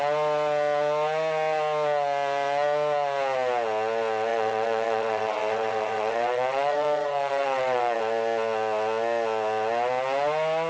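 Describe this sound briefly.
Modified Stihl MS661 two-stroke chainsaw running at full throttle while ripping a slab lengthwise through a log in a chainsaw mill.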